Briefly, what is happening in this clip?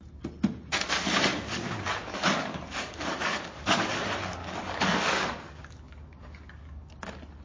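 Ice cubes clattering and crunching in a plastic kiddie pool as a husky paws and tramps through them.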